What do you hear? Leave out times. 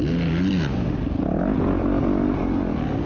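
Motocross bike engine running hard under the rider, its pitch rising and falling over and over as it revs up and drops back between sections of track.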